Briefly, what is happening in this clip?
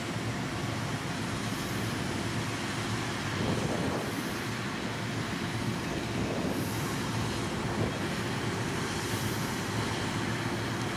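Claas Lexion combine harvester running steadily as it harvests oats, its engine and threshing gear making a continuous mechanical din.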